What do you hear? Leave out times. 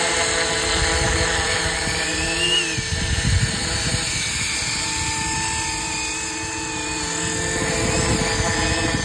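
Flish RC EC135 450-size electric RC helicopter flying low: a steady, high whine from its brushless motor and spinning rotors, the pitch wavering slightly as it manoeuvres.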